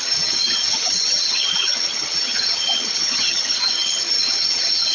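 Night insect chorus: several insects hold steady high buzzing tones, with a short chirp repeating about once a second. Beneath it, faint splashing of water being poured from a plastic cup into an aluminium pot to rinse rice.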